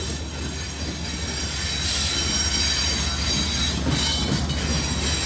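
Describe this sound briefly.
Union Pacific diesel-electric locomotives leading a freight train approach with a steady low engine rumble.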